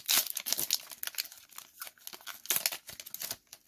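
Foil Pokémon booster pack wrapper being torn open and crinkled: a run of sharp crackles and rips that stops about three and a half seconds in.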